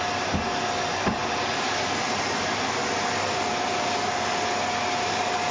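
Canister vacuum cleaner running steadily, a steady whine over its rushing air, as its floor nozzle is pushed over the floor. Two short knocks about half a second and just over a second in.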